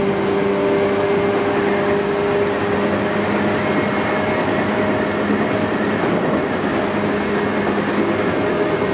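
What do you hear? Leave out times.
Tokyu 8500 series electric train running steadily from the motored lead car: wheel-on-rail rumble with the steady whine of the traction motors and gears, holding a nearly constant pitch.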